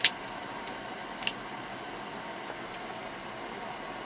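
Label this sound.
wire leads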